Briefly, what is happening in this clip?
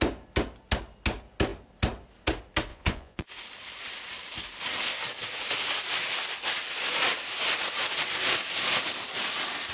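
Wooden pestle pounding mixed nuts inside a plastic bag on a countertop, crushing them.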